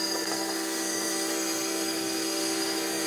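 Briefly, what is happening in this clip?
Table-mounted router running at speed with a drawer lock bit.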